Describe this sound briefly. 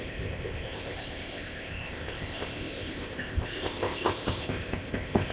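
Freight train tank cars rolling past at close range: a steady rumble of steel wheels on rail, with rapid clicking and clacking from the wheels.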